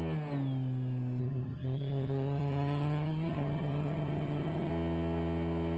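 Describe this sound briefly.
Kyosho Spitfire 50 EP's Scorpion 4020 brushless electric motor and 11x10 APC propeller whining steadily, heard close up from inside the model's cockpit.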